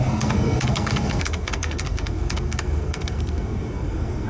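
Computer-keyboard typing sound, a run of quick, irregular key clicks, over the low rumble of a car driving in traffic.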